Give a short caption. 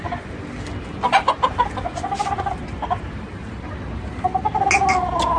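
Silver-laced Polish chickens clucking.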